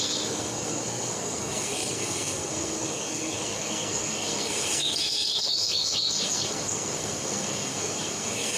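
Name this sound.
songbird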